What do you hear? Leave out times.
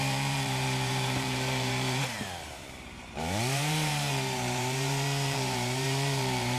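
Two-stroke chainsaw cutting firewood logs.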